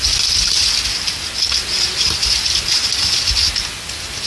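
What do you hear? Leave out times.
Metal ball-tipped shaping tool rubbed in little circles into a thin pink cardstock flower to cup its petals: a faint, dry scratching and rustling of paper with many small clicks.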